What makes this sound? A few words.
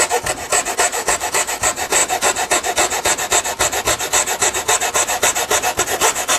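hand saw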